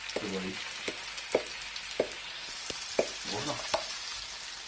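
Chopped peppers, tomatoes and sausage frying in a stainless steel pan on an electric stove: a steady sizzle with irregular sharp pops and crackles several times a second.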